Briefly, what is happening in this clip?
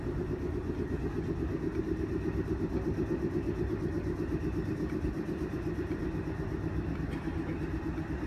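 A train standing at the platform with its engine idling: a steady, pulsing drone.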